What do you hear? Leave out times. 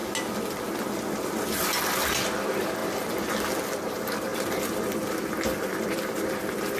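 Vegetables sizzling and bubbling in a hot non-stick frying pan as a dark sauce is poured in and a wooden spoon stirs it, with rice vermicelli worked in later.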